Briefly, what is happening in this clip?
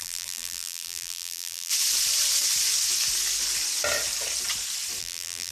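Two whole lionfish dropped into hot oil in a frying pan.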